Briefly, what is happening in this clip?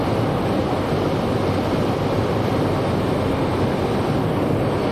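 Cessna Caravan floatplane's turboprop engine and propeller running steadily, heard from inside the cockpit as a loud, even noise.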